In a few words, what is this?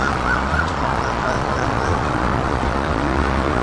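bird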